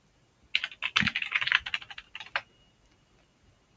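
Computer keyboard typing: a quick run of keystrokes starting just under half a second in and stopping a little before two and a half seconds in.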